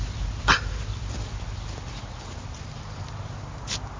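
Two short, sharp clicks over a steady low outdoor rumble: a loud one just under a second in and a fainter one near the end.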